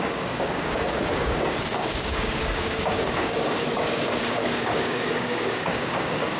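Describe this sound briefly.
Kintetsu electric train running over the rails.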